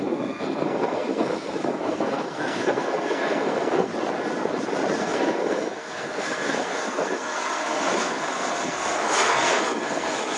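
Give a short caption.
Airbus A320's IAE V2500 turbofan engines at take-off power, a steady jet roar with faint high whine tones running through it.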